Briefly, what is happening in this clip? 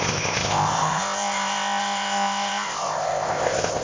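Two-stroke chainsaw at full throttle finishing a felling cut through a small dead tree.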